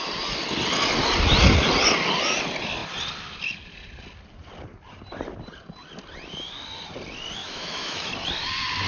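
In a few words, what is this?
RC car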